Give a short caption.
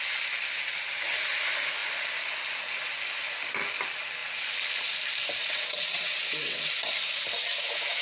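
Diced tomatoes and onion paste sizzling in hot oil in an aluminium wok while being stirred with a metal spatula.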